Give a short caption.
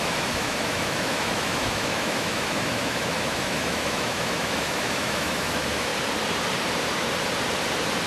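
Flood-swollen river rushing through a rocky gorge: a steady wash of whitewater rapids.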